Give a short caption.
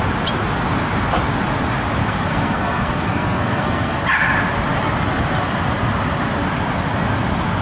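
Outdoor ambience: a steady low rumble of distant traffic.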